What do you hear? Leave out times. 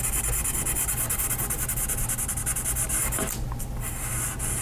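Coloured pencil scratching back and forth on paper as an area is shaded in, with short pauses between runs of strokes.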